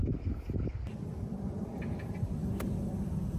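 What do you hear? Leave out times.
Wind buffeting the microphone in uneven gusts over a low steady hum.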